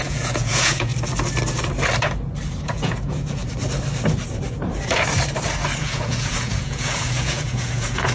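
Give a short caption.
Plastic PET transfer film being handled, crinkled and tapped while white heat transfer powder is shaken over it: irregular clicks, taps and rustles, busier in stretches, over a low steady hum.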